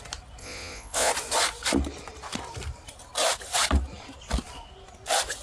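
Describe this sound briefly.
Large knife shaving slices off the fibrous husk of a green coconut.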